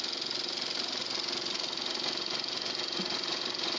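Film projector mechanism running: a rapid, even, steady clatter from the film transport and sprockets as film runs through the projector.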